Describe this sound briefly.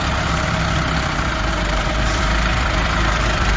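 Forklift engine running steadily while the truck carries a loaded pallet.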